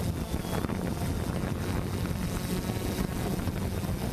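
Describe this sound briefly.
A drone's motors and propellers buzzing steadily in flight, heard from the drone's own camera, with a faint high whine over the hum. Wind rushes over the microphone throughout.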